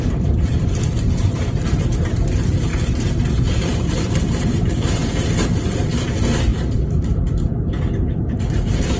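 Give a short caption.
Steady low ambient hum and hiss.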